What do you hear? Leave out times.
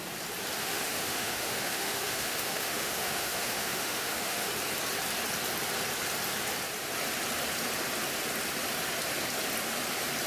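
Steady rush of running or bubbling water in fish tanks.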